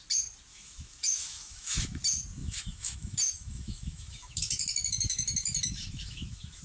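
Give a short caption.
Small birds chirping.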